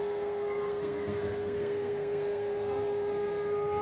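Conch shell (shankha) blown in one long, steady note at the puja part of the ceremony.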